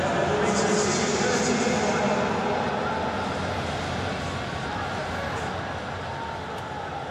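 Ambience of a large, near-empty athletics stadium: a steady wash of background noise with faint, indistinct speech in it.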